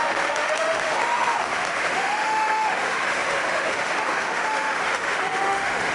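Audience applauding steadily, an even wash of many hands clapping.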